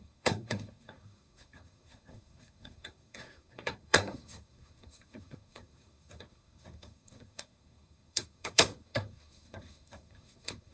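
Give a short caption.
Screwdriver working a screw out of a metal PC case: irregular light clicks and taps of the tool and screw against the metal.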